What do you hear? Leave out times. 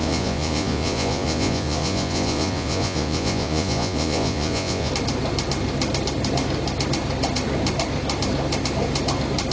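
Aquarium equipment running: a steady low hum under a rapid, even patter of ticks.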